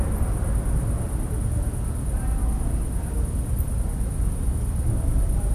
Aškerčeva ulica, Cankarjeva ulica, Maribor, Slovenia - corners for one minute
one minute for this corner: Aškerčeva ulica and Cankarjeva ulica